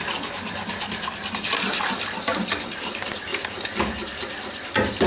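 Wire whisk stirring soy-milk custard in a stainless steel saucepan, with repeated light scraping and rattling of the wires against the pan. The custard is still thin as it heats toward the boil. There are a couple of louder taps near the end.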